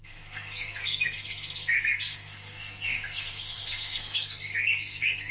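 Several songbirds singing at once, a chorus of overlapping chirps and quick trills with a faint steady low hum underneath.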